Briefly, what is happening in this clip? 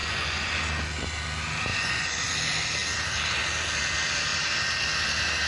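Small electric motor of a 1:16 scale RC amphibious jeep driving its propeller, a thin whine over hiss with a steady low rumble beneath.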